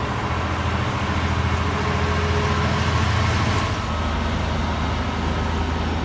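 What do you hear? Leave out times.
Freightliner Class 66 diesel locomotive, with its two-stroke V12 engine, hauling a container train.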